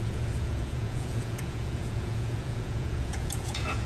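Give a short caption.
A steady low hum.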